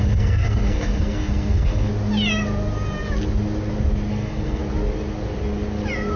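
Cat meowing: a faint call about half a second in, a clearer meow that falls in pitch around two seconds in, and another falling meow near the end, over a steady low hum.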